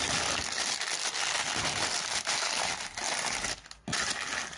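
Thin plastic poly mailer bag crinkling and rustling as hands pull it open and handle it: a dense, irregular run of crackles that breaks off briefly just before four seconds in, then fades away near the end.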